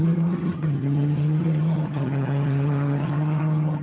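Mitsubishi Lancer Evolution rally car's turbocharged four-cylinder engine under full acceleration as it drives away, changing up three times; the engine note drops at each shift and climbs between them.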